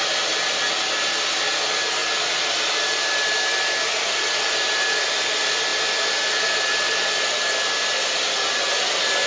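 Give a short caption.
Handheld hair dryer blowing steadily, a rush of air with a thin high whine.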